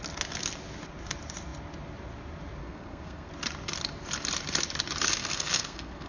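Thin clear plastic wrapping crinkling and rustling in short bursts as it is peeled off a figure. The bursts are busiest between about three and a half and five and a half seconds in.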